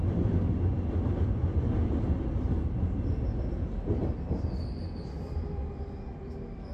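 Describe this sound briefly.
209 series electric train heard from inside the car.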